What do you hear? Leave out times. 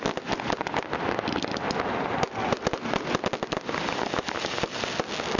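Fireworks display.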